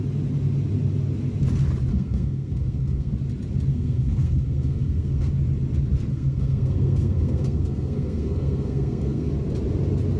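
ATR 72-600 turboprop engines and propellers giving a loud, steady low drone, heard from inside the cabin beside the propeller, with rumble as the airliner rolls along the runway after landing. A brief sharp click near the end.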